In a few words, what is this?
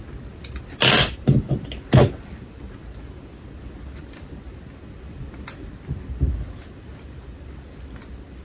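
LEGO bricks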